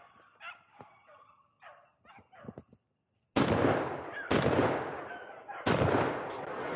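Shotgun fired three times, about three, four and five and a half seconds in, each loud blast echoing and dying away over about a second. Before the shots, rustling in dry leaves and a few faint dog yelps.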